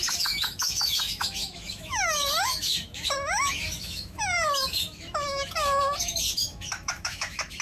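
Alexandrine parakeet calling: first a quick run of clicks, then several swooping whistled calls that dip down and rise back up in pitch, and near the end another fast burst of clicking chatter.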